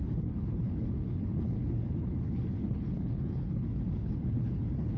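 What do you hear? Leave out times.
Steady, loud low rumble of a Boeing 737's jet engines and rushing air heard inside the passenger cabin on approach to landing.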